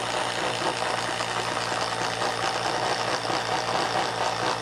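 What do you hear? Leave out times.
DeWalt Atomic compact impact driver hammering under load as it bores a 1½-inch spade bit through a wooden beam.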